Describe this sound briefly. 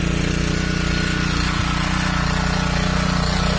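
Single-cylinder four-stroke petrol engine of a Bluelight mini garden tiller running steadily.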